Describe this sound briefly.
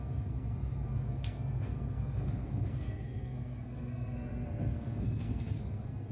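Steady low rumble of a moving road vehicle heard from inside its cabin, with scattered light rattles and clicks.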